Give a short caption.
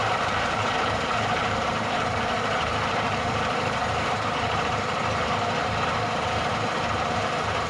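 Vibratory hammer clamped on a 1650 mm steel casing, running steadily as it vibrates the casing down into the ground.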